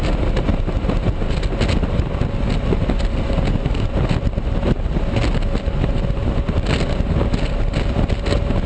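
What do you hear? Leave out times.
2007 BMW Z4 M Coupe's 3.2-litre straight-six, fitted with an aFe intake, heard from inside the cabin under heavy road and wind rumble: held at high revs at full throttle.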